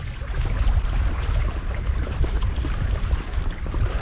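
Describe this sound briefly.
Wind buffeting the microphone.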